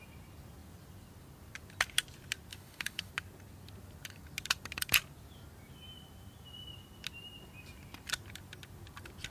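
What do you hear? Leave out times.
Small clicks and taps from an orange toy SUV being handled, its doors swung open and clicked shut, coming in short clusters over a steady low hum.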